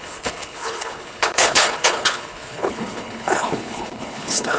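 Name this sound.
kitchen utensils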